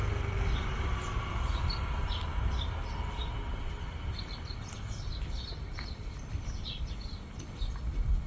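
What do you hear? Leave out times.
Small birds chirping faintly, short scattered chirps over a low rumble of background noise.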